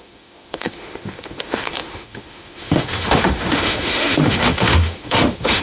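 Handling noise from a handheld camera moving through a small wood-panelled room: a few sharp clicks, then rustling with dull thumps from about two and a half seconds in.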